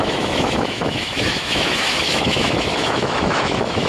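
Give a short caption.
Double-headed steam locomotives, an LMS Black 5 and Bulleid Battle of Britain Pacific 34067 Tangmere, working under steam with a dense exhaust sound. It grows somewhat louder as the train nears and passes close.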